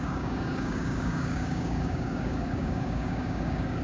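Steady low rumble of outdoor background noise, unchanging, with no distinct event standing out.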